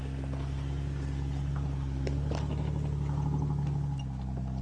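Off-road 4x4's engine running steadily as the vehicle drives along a trail, with a few light knocks and rattles. The engine note swells a little and then eases off near the end.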